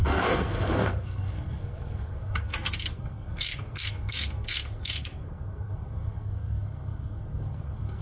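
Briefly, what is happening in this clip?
3/8-inch ratchet clicking in short runs as it backs a freshly broken-loose plug out of a Ford Mustang's rear differential housing.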